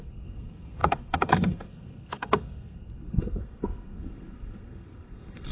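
Irregular sharp clicks and knocks from fishing tackle being handled in a boat, several in quick succession about half a second in and again near the middle, over a faint steady hiss and a thin high tone that fades out.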